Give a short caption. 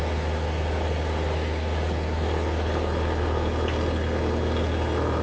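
Cessna 172's piston engine and propeller at takeoff power during the takeoff roll, a steady low drone heard from inside the cockpit.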